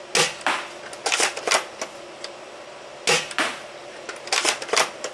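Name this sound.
gel blaster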